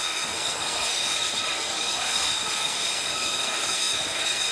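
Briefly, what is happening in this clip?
F-35 fighter jet's turbofan engine.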